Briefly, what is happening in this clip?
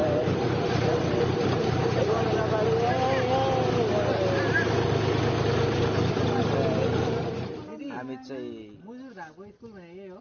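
John Deere tractor's diesel engine running steadily while the tractor is driven along.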